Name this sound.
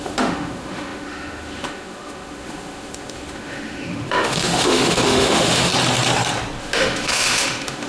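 sewing machine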